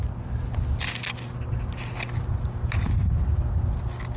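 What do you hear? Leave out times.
Digging by hand in dry, loose soil with a small hand hoe and gloved hands, lifting out Chinese artichoke tubers.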